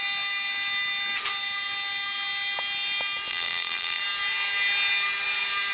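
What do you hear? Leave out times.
Stepper motors of a homemade CNC mill driving its axes through five-start Acme lead screws on a first test run: a steady, high-pitched whine of several fixed tones.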